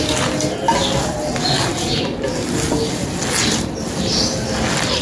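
A hand working a crumbly shredded-chicken kabab mixture and chopped coriander in a large steel bowl: irregular soft rustling and squelching handfuls.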